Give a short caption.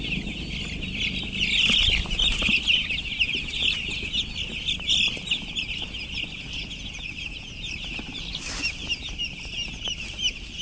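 A large flock of broiler chicks peeping constantly, a dense chorus of high, overlapping chirps.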